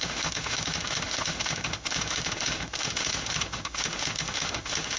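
Rapid, uneven clicking and tapping, several sharp clicks a second, over a faint low hum.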